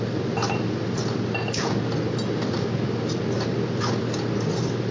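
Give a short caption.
Kitchen utensil sounds: a steel spatula knocking and scraping in a wok, with scattered sharp clinks of steel utensils over a steady low hum.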